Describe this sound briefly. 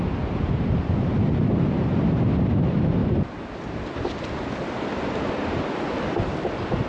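Ocean surf washing on a sandy beach, with wind buffeting the microphone.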